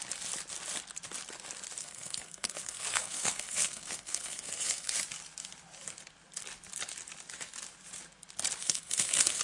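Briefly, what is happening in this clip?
Plastic mailer bag and cellophane packaging crinkling and crackling as a parcel is opened and the plastic-wrapped clear stamps inside are pulled out, with some tearing.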